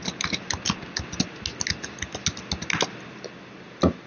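Computer keyboard keys being typed in a quick run of light clicks as a password is entered, stopping about three seconds in.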